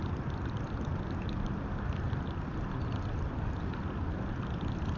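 Steady rushing of river water around a kayak, with faint small ticks scattered through it.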